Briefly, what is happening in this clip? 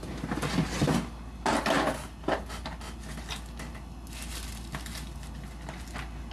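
Someone rummaging through nail supplies: scattered clicks, knocks and rustles of small items being picked up, moved and set down, busiest in the first two thirds and thinning to a single click before it goes still.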